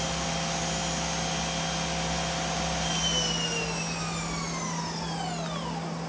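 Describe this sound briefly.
Okuma Spaceturn LB3000-EXMYC CNC lathe spindle running at a steady 4,000 RPM with a high multi-tone whine over a steady machine hum.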